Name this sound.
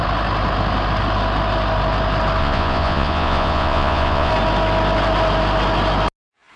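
tractor engine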